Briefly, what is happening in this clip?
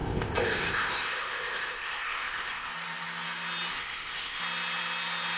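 Electric circular saw cutting through wood.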